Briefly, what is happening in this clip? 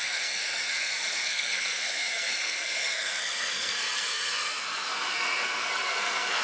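Miniature live-steam locomotive venting a jet of steam and water from a valve low on its side.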